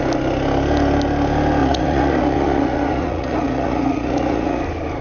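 Honda Hornet motorcycle engine running steadily as the bike is ridden along a muddy dirt track, with a few faint sharp ticks over it.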